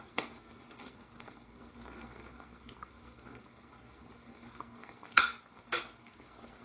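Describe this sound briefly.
Chicken sinigang soup boiling hard in a pan, a steady bubbling.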